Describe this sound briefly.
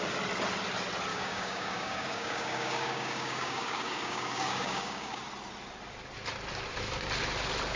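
Four-wheel-drive vehicle engine running steadily.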